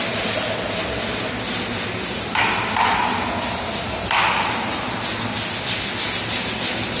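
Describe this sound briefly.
Long-handled brush scrubbing back and forth over rough concrete stair treads in steady scratchy strokes.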